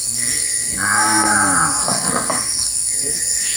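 A cow mooing once, faint, a single call of just over a second that rises and falls in pitch, about half a second in.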